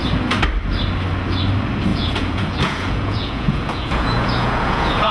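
Steady outdoor background hum with a small bird chirping about twice a second. Two sharp knocks come through, the louder one about three seconds in.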